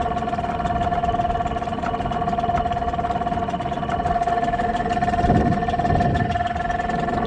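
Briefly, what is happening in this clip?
A small fishing boat's engine running steadily at an even speed, with a constant whine over an uneven low rumble.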